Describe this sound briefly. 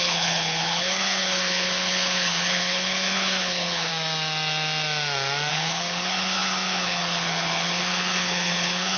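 Two-stroke chainsaw running at full throttle.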